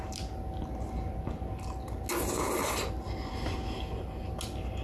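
Close-miked chewing of a mouthful of teriyaki chicken and noodles, with soft wet mouth clicks and a short, loud mouth noise about two seconds in.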